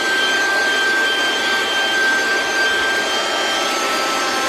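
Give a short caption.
SehenTools 12 V 60 W handheld car vacuum cleaner running steadily with a high motor whine while its nozzle is worked over a car boot mat, sucking up dust and grit.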